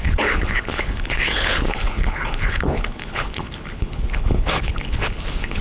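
A Russian Blue cat gnawing and chewing on a pork rib: irregular wet crunches and clicks of teeth on meat and bone.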